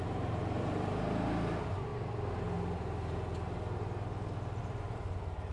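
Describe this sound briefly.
Engine of a Kawasaki side-by-side utility buggy running under way, heard from the driver's seat.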